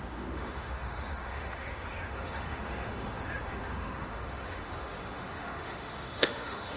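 Tennis court ambience: a steady low outdoor rumble with birds chirping, and a sharp tennis ball strike about six seconds in, with another at the very end.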